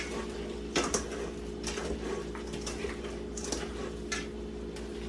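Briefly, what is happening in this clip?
Hands tossing diced raw beef with dry seasonings in a bowl to coat it, making irregular soft squishes and light clicks and knocks against the bowl.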